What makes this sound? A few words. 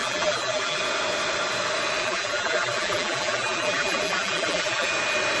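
heat gun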